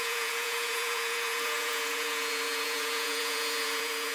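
Steady hiss of room noise with a faint continuous hum, joined by a second lower hum about one and a half seconds in. There are no distinct handling or tool sounds.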